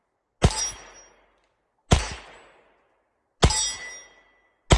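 Four double-action shots from a Colt Model 1894 revolver in .38 Long Colt, about a second and a half apart. Each shot is followed by a short metallic ringing, the sound of the steel target being hit.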